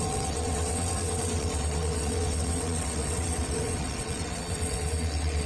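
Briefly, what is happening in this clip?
An express train passing close alongside at speed, heard from another moving train: a loud rush with the clatter of wheels over rail joints.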